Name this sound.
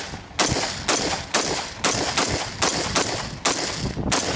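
rifle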